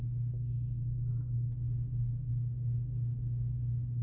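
Open-comb double-edge safety razor scraping through lathered stubble on the neck in a few short, faint strokes, over a steady low hum.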